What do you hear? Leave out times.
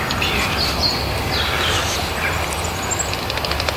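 Noctule bats chattering at the roost hole: scattered high squeaky chirps.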